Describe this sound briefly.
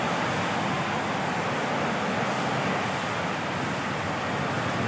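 Tornado wind making a loud, steady rushing noise with no let-up.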